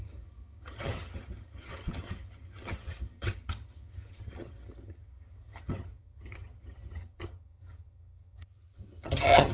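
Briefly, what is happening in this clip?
Bedding being shaken out and smoothed over a bed: a string of soft fabric rustles and light knocks.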